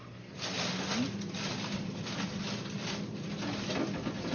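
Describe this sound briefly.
Groceries and a fridge drawer being handled while food is put away in a refrigerator: a few knocks and clicks.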